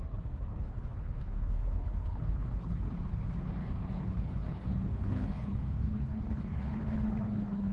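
City road traffic: a continuous low rumble of cars and other motor vehicles, with one engine's hum coming in about three seconds in, rising slightly in pitch and falling back near the end. A vehicle passes close about five seconds in.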